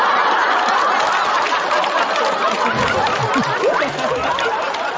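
Studio audience laughing at a punchline, with scattered clapping; loudest at the start and slowly dying down.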